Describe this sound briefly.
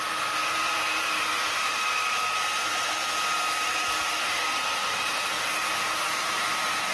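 Handheld hair dryer running steadily, blowing wet acrylic pour paint across a canvas. A steady whine sits over the rush of air.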